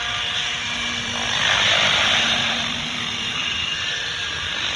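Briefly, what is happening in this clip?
KDS 700-size electric RC helicopter in flight: a steady whine from its motor and gears with the whoosh of the main rotor.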